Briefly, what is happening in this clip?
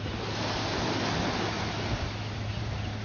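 Small waves washing onto a sandy beach.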